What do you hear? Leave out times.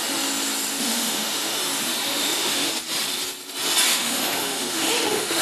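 Cutting torch hissing steadily as it cuts through the steel of a car's front wheel hub.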